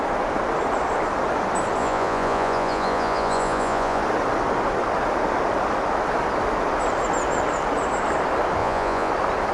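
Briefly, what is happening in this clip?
Steady rush of a clear mountain river flowing over stones.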